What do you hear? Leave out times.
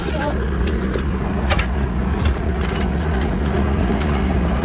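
Farm tractor engine running steadily under way, heard from close behind on the mounted rear implement.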